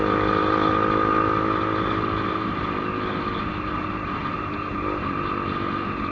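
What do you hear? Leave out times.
Motorcycle engine running at a steady highway speed of about 80 km/h, with wind and road noise on the mic.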